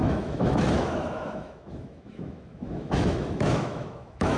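Heavy thuds on a wrestling ring's canvas mat as wrestlers' bodies and hands hit it, each impact with a short boom from the ring. There are two near the start and three more in the last second and a half.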